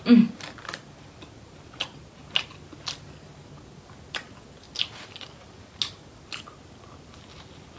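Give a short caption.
A person chewing a bite of a sub sandwich close to the microphone, with faint, irregular mouth clicks and crunches.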